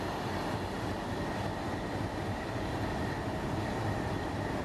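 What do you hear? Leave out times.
ALCO WDM-3A diesel locomotive running at the head of a passenger train.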